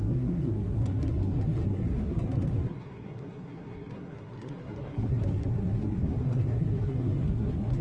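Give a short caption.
Steady engine and airflow noise heard inside the cabin of a Boeing 777-200 with GE90 engines as it climbs out after take-off.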